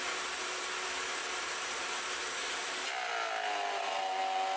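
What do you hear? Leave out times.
Vevor 12.5-inch benchtop thickness planer running, with its two-blade cutterhead spinning.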